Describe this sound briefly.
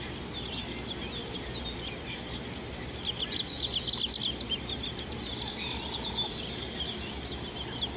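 Several wild birds chirping and trilling in a mixed chorus.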